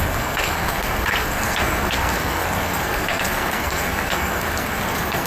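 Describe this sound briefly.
Steady rain falling on the garden and porch.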